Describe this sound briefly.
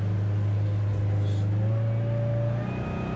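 Engine of a four-wheeled Shatun Neo all-terrain vehicle running under load while driving through a peat bog, heard from the cab. The engine note holds fairly steady.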